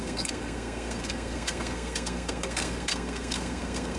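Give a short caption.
Car cabin noise while driving: a steady low engine and road rumble, with scattered small clicks and knocks.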